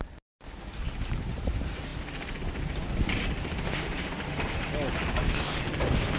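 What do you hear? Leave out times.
Wind buffeting the camera microphone in a snowstorm: a dense, dull low rumble.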